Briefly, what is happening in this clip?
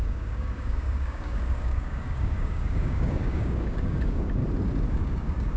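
A car driving, with steady low road and engine rumble.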